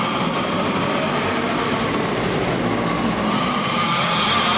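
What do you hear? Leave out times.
Several racing go-kart engines running at high revs as the karts lap, a layered buzzing whine.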